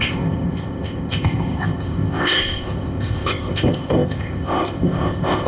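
Close-miked eating sounds: short wet mouth clicks and smacks while eating rice and curry by hand, with light taps of fingers and dishes on the plates. The sharpest click comes about two and a half seconds in, and a pair near four seconds, over a steady low hum.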